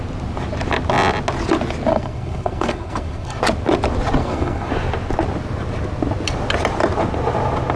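Scattered plastic clicks, taps and handling rustle as a latch on a Sauber Excellence vacuum cleaner's plastic body is pressed, the filter cover opened and the exhaust filter pulled out, with a quicker run of knocks near the end.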